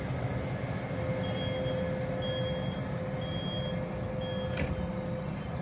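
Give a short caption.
Electric-hauled passenger train pulling out, with wheels rumbling on the rails under a steady drive tone from the locomotive.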